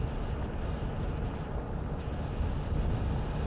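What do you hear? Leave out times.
A vehicle driving steadily along a road: an even, low rumble of engine and road noise that goes on without a break.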